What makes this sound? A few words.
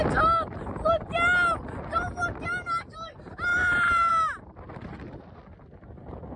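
singing voice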